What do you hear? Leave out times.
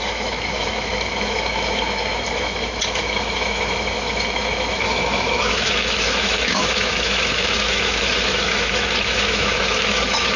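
Spicy soft tofu stew (sundubu-jjigae) simmering and sizzling in a pan as a wooden spoon stirs it, with a few sharp knocks of the spoon against the pan.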